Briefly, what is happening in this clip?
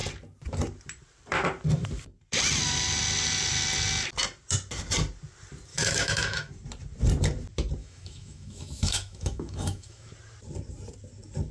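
Hand tools clicking and clunking on a shower valve's handle and corroded stem, with a cordless drill whirring in several short runs, the last one driving a screw into a wooden board.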